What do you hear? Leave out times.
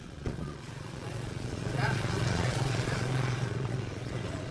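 Road traffic passing close by: engine sound swells and fades several times as vehicles go past, with a short horn toot.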